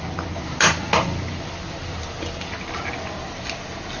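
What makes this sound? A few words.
egg cracking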